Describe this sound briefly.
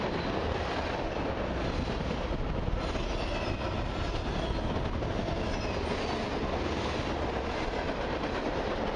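Freight train led by two Canadian Pacific diesel locomotives passing close by.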